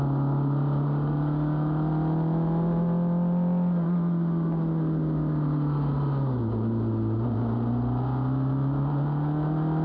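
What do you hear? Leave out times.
Onboard sound of an F4 race car's engine on a flying lap.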